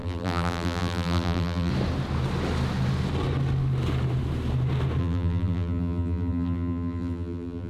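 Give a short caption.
Outboard engines of a center-console sportfishing boat running steadily at speed, with rushing water and spray off the hull and wind on the microphone.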